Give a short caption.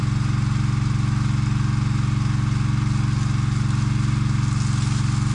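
Engine on a firefighting tracked dump crawler rig running steadily at constant speed while its pump drives water out through a fire hose, with a steady hiss above the engine hum.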